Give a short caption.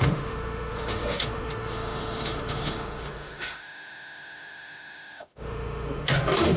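Metal hand tools clicking and clinking on the ATV's steel frame and electric-drive parts, over a steady low hum.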